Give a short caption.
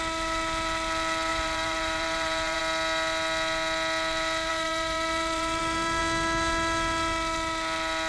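Spyhawk RC plane's electric motor and propeller whining at a steady pitch in cruising flight, heard close up through the onboard keychain camera, with wind rush over the airframe swelling at times.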